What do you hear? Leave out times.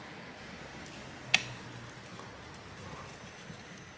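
A few small clicks and taps of a precision screwdriver at the laptop heatsink's screws.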